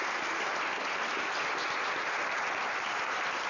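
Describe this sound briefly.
Audience applauding.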